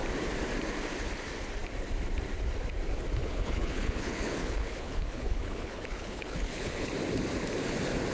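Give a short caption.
Small surf waves washing up on a sand beach, with wind buffeting the microphone in a steady low rumble.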